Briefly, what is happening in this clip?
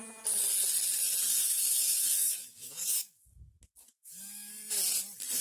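Battery-powered electric engraving pen buzzing, its tip grinding and scratching into a stone pebble. It runs in many short stretches, stopping and starting again several times.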